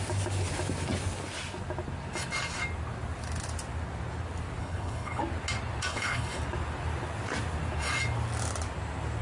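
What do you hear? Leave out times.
A MagneGas torch flame burning with a low steady rumble.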